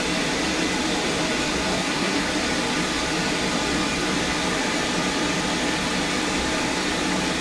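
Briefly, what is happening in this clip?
Steady machine noise: a continuous whir and hiss with several steady hum tones, unchanging throughout.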